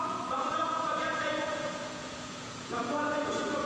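A man's voice lecturing into a microphone, amplified and echoing in a hall, with long drawn-out syllables and a short pause about three seconds in.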